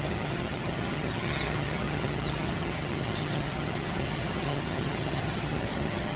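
Steady low rumble with an even rushing noise from a large container ship under way, unchanging throughout, with a few faint short high chirps.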